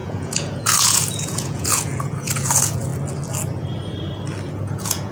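Prawn chips crunching as they are bitten and chewed, in several separate crunches, the loudest about half a second in.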